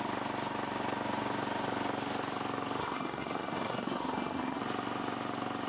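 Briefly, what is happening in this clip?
7¼ inch gauge miniature railway train running steadily along the track, heard from one of its carriages: a continuous rattle and hum of the train.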